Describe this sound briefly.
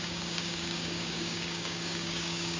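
Pork chops sizzling on a hot Blackstone flat-top griddle as crushed pineapple is spooned onto them, over a steady low hum.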